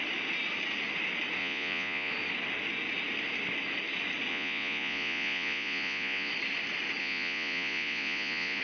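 A Philippine National Railways train running on the rails: a steady, loud rush of wheel-and-rail noise, strongest in a high band, with no change in level.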